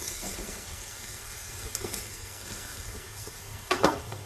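Curry sauce sizzling steadily in a small black balti pan over a gas flame as chargrilled chicken pieces go into it, with a couple of sharp metal clicks from a utensil against the pan near the end.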